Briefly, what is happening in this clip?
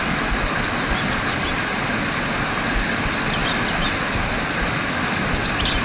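Steady rush of a fast-flowing river, with wind rumbling on the microphone.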